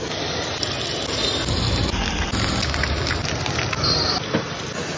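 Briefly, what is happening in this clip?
Busy street ambience at a roadside food stall.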